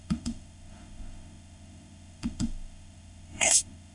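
A quiet room with a few soft clicks of a computer mouse and keyboard, coming in pairs, then a short, sharper noise near the end.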